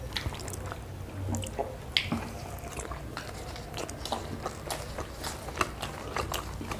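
Chewing and biting sounds of people eating paratha with chicken curry by hand, with many short, scattered wet smacks and clicks.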